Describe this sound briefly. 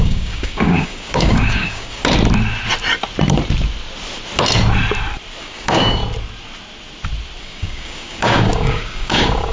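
Chinese cleaver chopping through beef ribs into small chunks.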